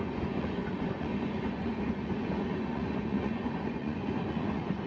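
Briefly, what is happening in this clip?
Indian Railways express passenger train, the Grand Trunk Express, with its coaches rolling past at speed: a loud, steady rumble of steel wheels on the rails, with a rapid clickety-clack as the wheels cross the rail joints.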